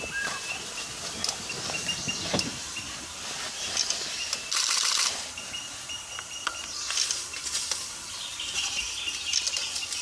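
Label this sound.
camera shutter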